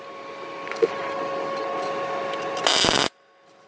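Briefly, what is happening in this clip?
MIG welder stitch-welding a steel body panel on a Toyota MR2 Mk2 in short tack-weld bursts.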